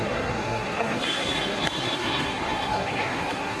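Busy kerbside traffic noise with voices in the background. A vehicle horn sounds steadily for about two seconds, starting about a second in, with a sharp click partway through.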